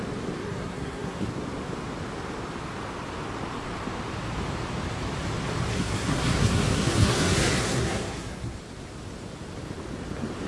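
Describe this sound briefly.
Sea waves breaking on shoreline rocks: a continuous rush of surf.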